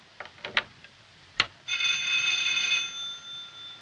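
Telephone switchboard in use: a few sharp clicks, then a telephone bell ringing for about a second that dies away.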